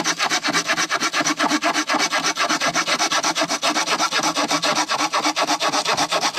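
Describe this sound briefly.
Small saw blade of a Boker Tech Tool Carbon 4 multitool sawing through a wooden board with rapid, even back-and-forth strokes.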